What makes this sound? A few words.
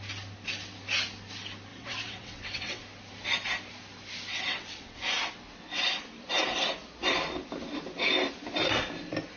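meat grinder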